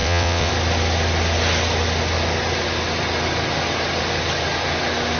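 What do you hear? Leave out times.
Steady low machine hum under an even hiss, with no clicks or changes.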